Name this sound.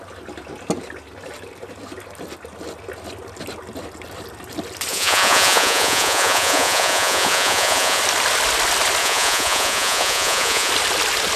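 draining water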